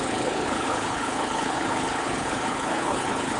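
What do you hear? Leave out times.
A small engine running steadily without change, with voices murmuring underneath.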